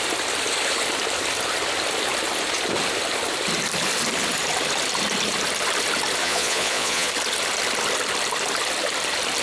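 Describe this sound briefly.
Steady hiss of falling or running water.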